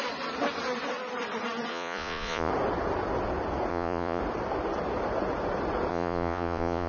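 Flies buzzing around a lion's head in a steady drone. About two seconds in, this gives way to a steady rushing noise.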